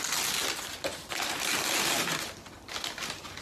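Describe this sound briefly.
Paper wrapping rustling and crinkling as it is pulled off a potted plant, in uneven bursts.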